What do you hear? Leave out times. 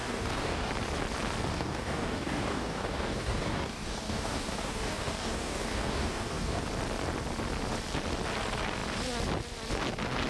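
3DR Solo quadcopter in flight, heard through its onboard GoPro: the rotors hum steadily under loud wind rush on the microphone.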